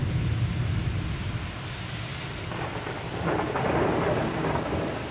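Thunder rumbling over steady rain: a deep rumble sets in suddenly at the start and rolls on, swelling again about three and a half seconds in.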